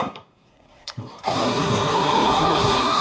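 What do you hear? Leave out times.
Cordless drills driving stainless steel screws into a plywood boat lid: a brief burst, two short runs.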